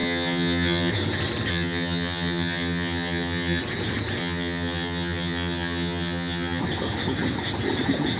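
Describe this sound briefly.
Steady chorus of crickets, a continuous high-pitched trill that does not let up.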